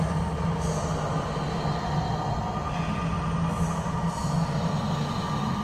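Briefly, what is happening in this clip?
A steady, dense low rumbling drone with short higher noises coming and going throughout: a dark horror ambience.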